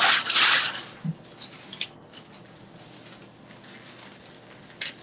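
Paper and fabric rustling for about a second as they are handled and slid into place on the heat press, then a few faint light taps and clicks.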